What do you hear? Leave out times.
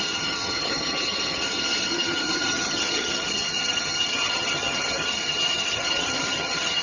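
Morbidelli Author 427S CNC router's spindle running at speed and routing a wooden panel: a loud, steady rush of cutting noise with a high whine made of several steady tones.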